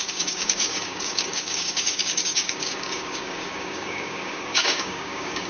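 Spice sachet rustling as Maggi masala is shaken out of it into a pot of boiling noodles, for about three seconds, over the steady hum of an induction cooktop. A single sharp tap comes about four and a half seconds in.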